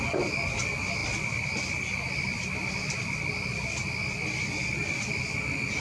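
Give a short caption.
Insects trilling in one steady high note.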